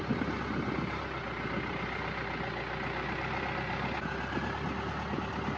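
Longtail boat's engine running steadily and loudly while under way, a dense, rattling drone.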